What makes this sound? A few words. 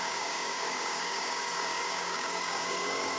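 power tool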